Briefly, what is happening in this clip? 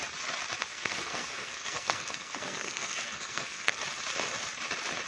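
A burning sparkler stick, used as a long fuse, fizzing and crackling steadily as it spits sparks, with a few sharp cracks scattered through.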